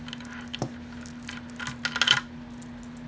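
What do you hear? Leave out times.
Costume jewelry beads and chains clinking and jingling as a beaded necklace is handled and pulled free of a pile of tangled jewelry.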